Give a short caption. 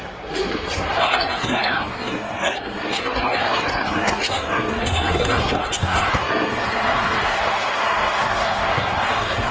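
Game sound from an arena: a basketball dribbled on the hardwood court.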